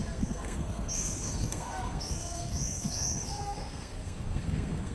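Birds chirping: quick runs of short, high chirps, several a second, about a second in and again from about two to three and a half seconds in, over a low steady street rumble.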